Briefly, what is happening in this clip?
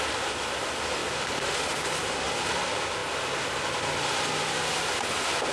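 Potassium nitrate, sugar and paraffin wax smoke mix burning in a foil-wrapped spray-can cap, giving a steady rushing hiss as it pours out smoke.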